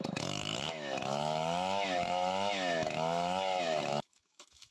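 Stihl chainsaw running, then revved up and cutting into a large hardwood stump. Its pitch dips and recovers several times as the chain bites under load. The sound cuts off suddenly near the end.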